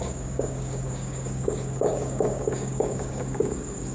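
Marker pen on a whiteboard: short, irregular squeaks and taps as handwriting is put down stroke by stroke, the sharpest ones about two seconds in.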